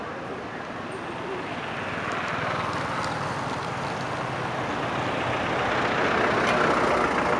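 A road vehicle passing by: a steady rush of road noise that swells for several seconds, peaks near the end and then fades.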